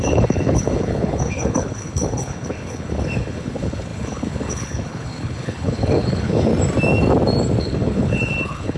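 Street ambience dominated by motor traffic running, with short high chirping tones scattered through it.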